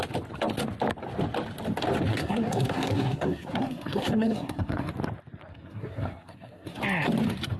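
Knocking and clattering against a small metal boat's hull and the gear in it, as a striped bass is being landed.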